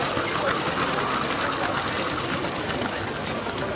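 Small electric motor of a Lego train whirring steadily as the train runs along plastic track, heard up close, with a busy murmur of voices behind it.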